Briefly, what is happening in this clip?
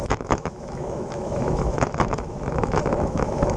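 Wind rumbling on a handlebar-mounted action camera's microphone while a road bike rolls along, with tyre and road noise and irregular rattling clicks from the bike over the road surface.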